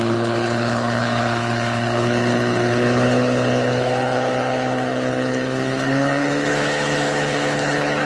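Portable fire pump's engine running at high revs under load, a steady engine note that settles just after the start, rises slightly about six seconds in, and falls as it throttles back at the very end.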